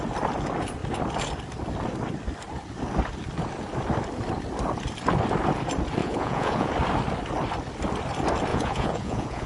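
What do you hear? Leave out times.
Bicycle tyres rolling and crunching over loose dark sand and gravel, with wind buffeting the microphone and scattered small clicks and crackles throughout.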